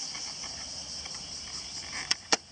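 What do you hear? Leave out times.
Steady high-pitched insect chorus, with a few sharp clicks scattered through it.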